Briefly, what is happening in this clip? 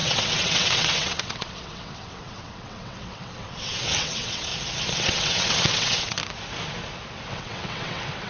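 A Blackhawk helicopter ground-novelty firework burning on concrete. It hisses loudly in two bursts as it throws sparks.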